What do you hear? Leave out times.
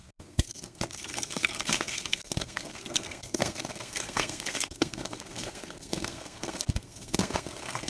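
Dyed gym chalk being crushed and crumbled by hand: dense, irregular crunching and crackling as the soft blocks break up and the crumbs sift through the fingers.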